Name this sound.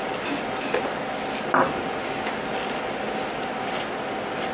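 kitchen knife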